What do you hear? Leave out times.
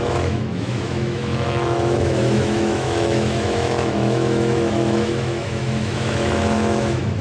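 Hot rod engine held at high revs during a burnout, its rear tyres spinning on the concrete floor.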